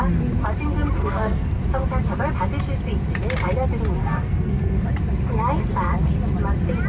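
Airliner cabin noise while a Boeing 737 taxis: a steady low rumble from the engines and rolling, with indistinct passenger voices talking over it.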